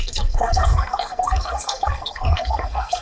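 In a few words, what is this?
water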